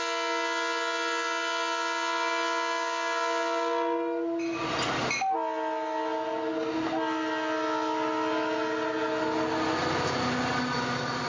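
Horn of an arriving CTrail Hartford Line push-pull train, sounding two long chord blasts of about four seconds each with a short break between them. The rumble and wheel noise of the coaches and diesel locomotive passing follow, then cut off abruptly just before the end.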